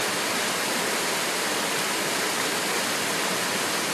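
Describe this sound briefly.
Small mountain stream cascading over boulders: a steady, dense rush of white water.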